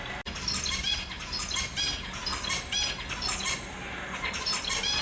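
Zebra finches calling: a quick run of short, nasal, pitched calls that starts about half a second in, eases off briefly near the end and then picks up again.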